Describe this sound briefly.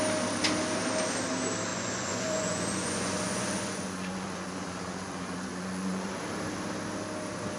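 Large demolition excavator's diesel engine running steadily, its pitch shifting up and down a few times as it works, with a few sharp knocks.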